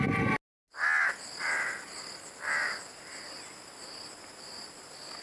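A bird calling three times, the calls about half a second to a second apart, over a steady faint high-pitched insect buzz. Just before the calls, a louder jumble of outdoor sound cuts off abruptly, just under half a second in.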